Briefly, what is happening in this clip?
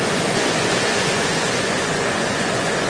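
Steady rain falling, an even hiss of water with no let-up.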